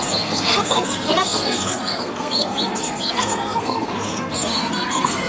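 Many caged birds chirping and calling at once, with short, sharp high chirps coming in quick succession.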